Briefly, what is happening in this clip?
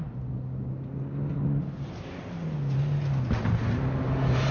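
Mitsubishi Lancer Evolution rally cars' turbocharged four-cylinder engines driven hard on gravel: revs climbing and dropping through gear changes as the cars power through corners.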